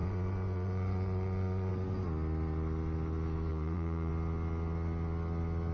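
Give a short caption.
KTM Duke 200's single-cylinder engine running hard at high revs under way.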